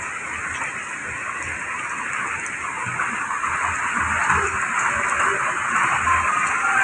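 Heavy rain falling steadily, an even hiss of rain on the ground and roofs, growing a little louder toward the end.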